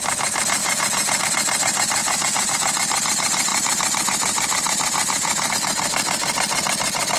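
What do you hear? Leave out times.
Stuart No. 9 model steam engine, a single-cylinder horizontal slide-valve mill engine, running steadily at speed with a fast, even patter of exhaust beats and a steady hiss.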